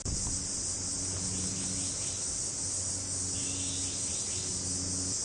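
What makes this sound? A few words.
insects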